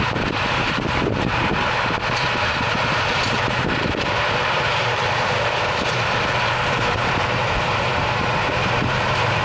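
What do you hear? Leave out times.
New Holland self-propelled forage harvester working alongside its tractor and trailer: a loud, steady machine drone with a high whine of several held tones.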